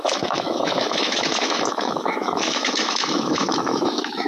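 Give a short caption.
Olives pouring from a bucket into a plastic crate: a dense, continuous rattle of many small hits.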